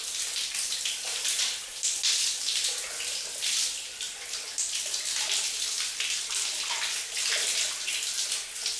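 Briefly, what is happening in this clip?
Shower running: a steady hiss of spraying water with uneven splattering.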